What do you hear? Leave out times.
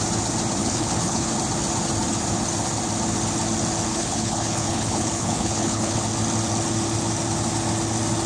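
Claas Mercator 60 combine harvester working through standing wheat: its diesel engine and threshing machinery make a loud, steady drone with a low hum.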